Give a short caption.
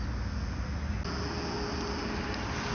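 Outdoor ambience.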